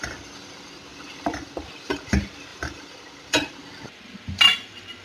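Wooden spatula stirring and scraping thick masala gravy in a kadai, with scattered soft knocks against the pan and a few louder knocks in the second half.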